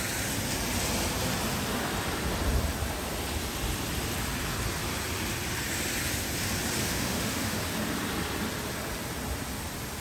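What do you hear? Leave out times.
Heavy rain falling steadily on trees and pavement, its hiss swelling and fading a few times.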